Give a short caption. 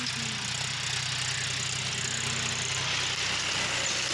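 John Deere 5050D tractor's three-cylinder diesel engine running steadily under load while pulling a disc harrow through dry soil.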